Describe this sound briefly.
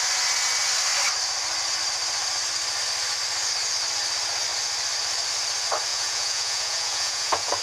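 Large sawmill band saw ripping lengthwise through a rain tree log: a steady, loud, high-pitched hiss of the blade in the wood.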